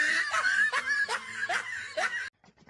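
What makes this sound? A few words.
laughter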